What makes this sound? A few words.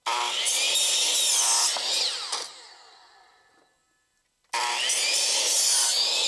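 miter saw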